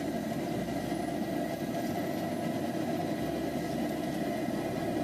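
A steady, unbroken rumbling noise with no clear rhythm.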